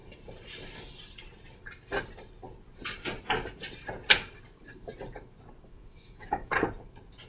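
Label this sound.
classroom noise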